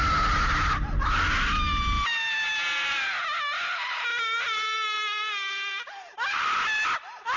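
High-pitched wailing, screaming voice. A long wavering cry over a low rumble that stops about two seconds in, then a lower moaning wail, then shorter separate cries near the end.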